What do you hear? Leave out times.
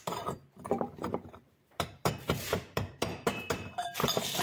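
Metal goat bell clinking and knocking as it is handled and its leather collar strap and buckle are worked. The knocks come in an irregular run.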